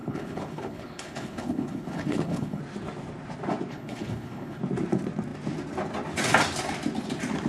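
A dachshund's running footfalls, quick irregular patters and scrabbles as she races laps around the room, with one louder noisy scuffle about six seconds in.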